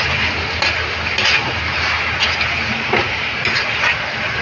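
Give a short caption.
Raw chicken pieces sizzling in a pan with sautéed garlic and onion, stirred with a spatula. The spatula scrapes and clicks against the pan a dozen or so times over a steady soft sizzle.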